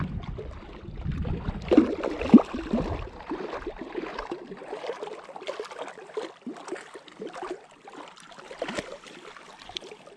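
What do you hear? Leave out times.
Wind buffeting the microphone over small waves lapping a stony lakeshore, with scattered splashes and knocks.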